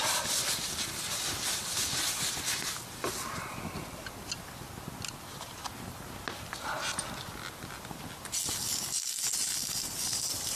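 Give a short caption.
Wood campfire crackling and hissing under a pan.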